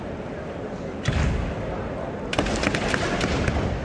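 Kendo exchange on a wooden floor: a heavy foot stamp about a second in, then a quick run of sharp bamboo shinai clacks and further stamps as the two fighters clash and close in, with shouts.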